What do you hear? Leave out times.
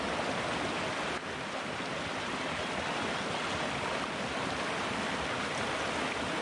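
Shallow rocky stream running over a small riffle of boulders: a steady wash of water.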